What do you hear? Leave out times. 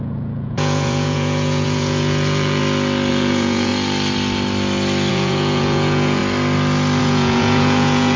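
Car engines held at high revs in three burnout clips, cut together.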